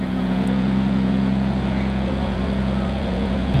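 A steady engine drone with a constant low hum, running evenly at one pitch.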